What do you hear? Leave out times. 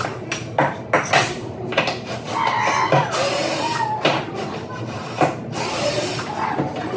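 Sharp wooden knocks and clacks with stretches of scraping and rubbing, from work on a wooden table's legs and frame beneath the tabletop.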